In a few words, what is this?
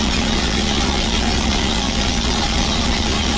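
car engine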